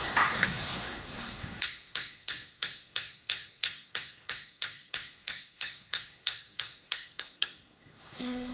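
Hand hammer striking metal on a Ford Model Y sidevalve engine block in an even rhythm of about three blows a second, each with a brief ring. There are about nineteen blows, which come quicker and fainter near the end, as the valves are being worked out of the block.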